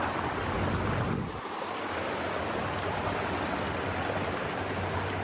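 Ocean surf washing steadily, with wind buffeting the microphone; the sound briefly drops just under one and a half seconds in.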